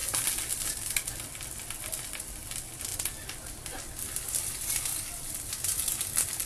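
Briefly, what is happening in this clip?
Two eggs frying in a nonstick frying pan, sizzling steadily.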